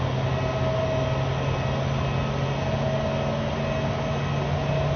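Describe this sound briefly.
Jet engines of an Airbus A320neo idling while the airliner taxis slowly.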